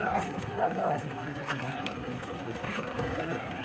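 Unclear voices of people talking, heard over a steady bed of street and traffic noise, with a couple of faint clicks in the middle.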